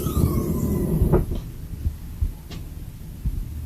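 A car's rear hatch being lifted open by hand: a falling creak that fades within the first half second, then low rumbling with a few faint clicks.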